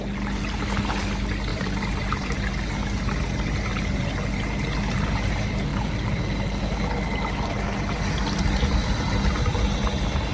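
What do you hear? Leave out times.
LGB 2095 'Bobo' G-scale model locomotive running along garden railway track, its motor and wheels humming, over a steady wet hiss of rain.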